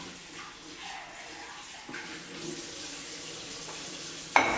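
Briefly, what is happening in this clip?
Ceramic dishes clinking and knocking as bowls and plates are set into a dishwasher rack, several sharp clinks, over long stretches of running tap water.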